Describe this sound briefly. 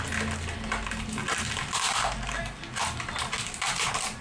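Parcel packaging being handled and pulled apart: irregular crackles and sharp clicks of plastic and tape.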